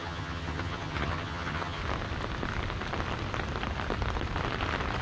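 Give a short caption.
Steady rain with many sharp individual drops tapping on an umbrella overhead, and a low rumble of wind underneath.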